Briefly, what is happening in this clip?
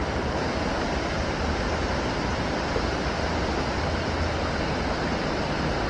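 Mountain river rushing over stones in shallow rapids: a steady, even roar of white water.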